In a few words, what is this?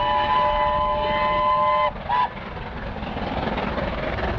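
train whistle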